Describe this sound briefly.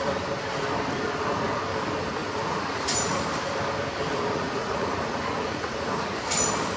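Kempton's giant triple-expansion steam pumping engine running slowly: a steady mechanical rumble.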